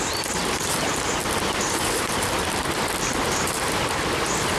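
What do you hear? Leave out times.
Dry wooden sticks clacking as they are laid on a pile, several separate sharp knocks.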